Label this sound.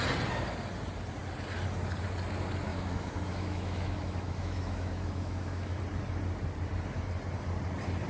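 engine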